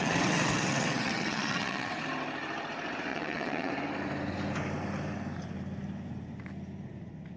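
Old flatbed truck pulling away across a dirt yard. The engine runs steadily and fades as the truck moves off, loudest at the start.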